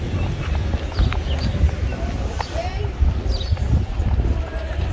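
Steady low rumble of movement and wind on the microphone, with irregular clicks and knocks throughout and faint voices in the background.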